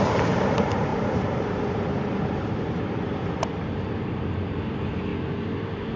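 A pickup truck passing on a gravel road: tyre and gravel noise is loudest at the start, then fades as the truck drives away. A steady low engine hum runs underneath, with one sharp click a little over halfway through.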